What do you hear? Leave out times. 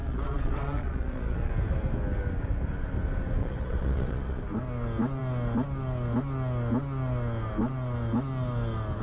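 KTM 125 EXC two-stroke single-cylinder engine revving hard under way. The pitch climbs through each gear and drops at every shift.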